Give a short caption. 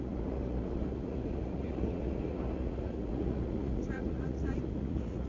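Steady low rumble of wind rushing over the microphone of a paraglider in flight.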